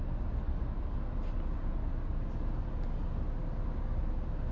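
Steady machine-shop background noise: an even rumble of running machinery with a faint hum, and a few faint clicks.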